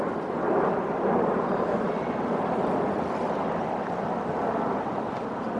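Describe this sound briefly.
Steady city street ambience: an even hum of road traffic, with no distinct events standing out.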